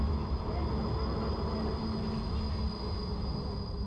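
Articulated electric tram running through a curve: a steady rumble of wheels and running gear with a thin, steady high-pitched wheel squeal on top.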